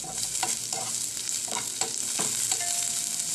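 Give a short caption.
Garlic, onion and sliced tomatoes sizzling in hot oil in a frying pan, with scattered clinks and scrapes of a metal ladle against the pan.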